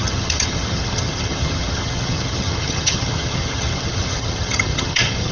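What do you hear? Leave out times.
Plastic building bricks clicking as they are pressed and fitted together by hand: a few sharp, isolated clicks.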